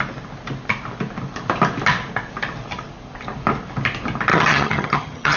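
Small hands squishing and scooping Zimpli Kids play slime in a plastic tub: irregular wet squelches and light knocks of plastic, a little louder around the middle and near the end.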